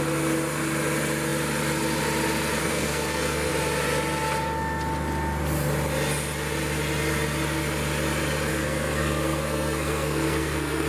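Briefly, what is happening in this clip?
Yanmar 3TNV84 three-cylinder diesel engine of a 2004 John Deere 3225C mower running steadily at low speed.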